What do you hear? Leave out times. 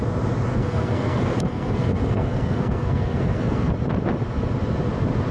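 Steady rumble and hum of the Interislander ferry's engines and machinery under way, with wind gusting on the microphone and a few sharp clicks.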